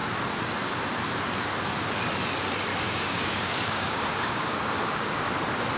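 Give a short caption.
Steady, even outdoor background hiss with no clear source.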